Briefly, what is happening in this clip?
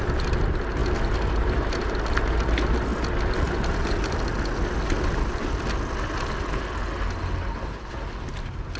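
Steady rolling noise of a Tern HSD electric bike riding along a paved path, with a low rumble of air on the microphone.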